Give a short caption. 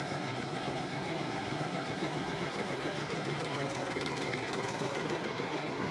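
Heavy farm machine's engine running steadily.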